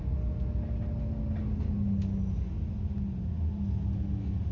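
Mercedes-Benz OC500LE CNG bus's natural-gas engine and ZF six-speed automatic drivetrain running under way, heard inside the passenger cabin as a steady low drone with road rumble. There is a faint tick about two seconds in.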